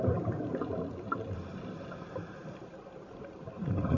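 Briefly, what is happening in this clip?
Scuba diver breathing through a regulator underwater: a short, high hiss on each inhale.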